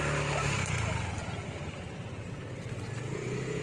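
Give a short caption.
A motorcycle engine passing by on the dirt road.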